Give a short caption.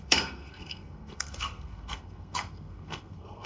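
Cutlery clinking and scraping on plates at a meal: a dozen or so sharp, irregular clinks.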